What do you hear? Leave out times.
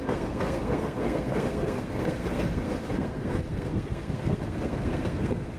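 Canadian National freight train passing close by.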